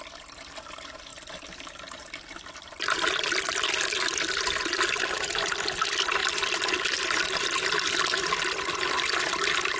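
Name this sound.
stream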